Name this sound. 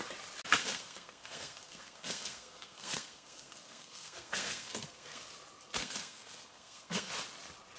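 chopping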